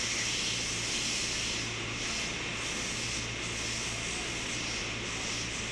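KRL Commuter Line electric train standing at the platform, its onboard equipment giving a steady drone with a low hum.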